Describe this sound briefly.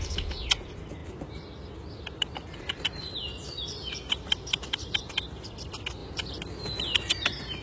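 Woodland ambience: birds chirping in short repeated calls and falling notes, with scattered sharp clicks and snaps throughout.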